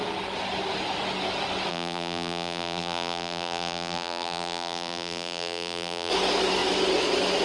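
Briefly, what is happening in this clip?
Siemens Desiro electric multiple unit running along the platform at low speed.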